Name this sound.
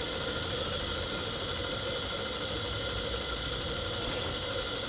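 steam engine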